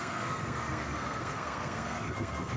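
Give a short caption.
Heavy construction machinery running steadily inside a tunnel, a dense mechanical noise with a held whine and a higher tone that slowly rises and falls over it.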